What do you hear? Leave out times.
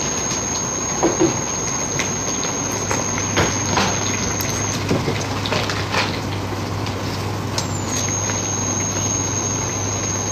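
Food cooking in a saucepan on an induction hob: a steady sizzling and bubbling with scattered pops and crackles.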